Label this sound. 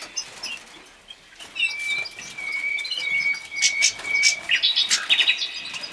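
songbird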